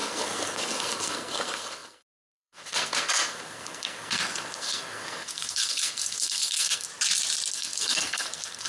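A paper filter bag rustling as yuzu peels are pushed into it. After a short break, dried kombu (kelp) crackles and snaps in a long run of sharp, brittle cracks as it is broken into pieces by hand over a pot.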